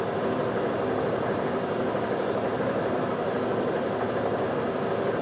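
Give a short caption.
Milling machine running steadily: a constant hum and whir with no cuts, knocks or changes in pitch.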